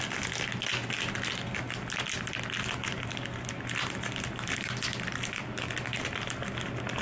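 A sealed clear plastic bandage packet crinkling and crackling in irregular bursts as fingers pinch, twist and pull at it, trying to tear it open. A faint steady hum sits underneath.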